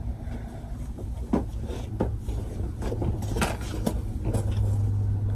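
Light rustling and a few short, scattered knocks as a package is handled and unwrapped, over a low steady hum.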